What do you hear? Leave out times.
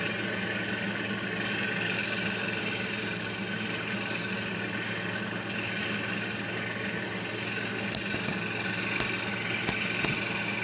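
A steady, unchanging engine hum.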